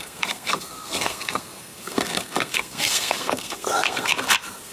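Scattered clicks and taps with crinkling of plastic sheeting: handling noise right at the microphone.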